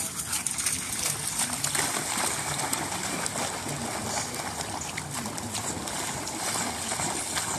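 Two pugs splashing as they run and paddle through shallow floodwater, a continuous sloshing of water.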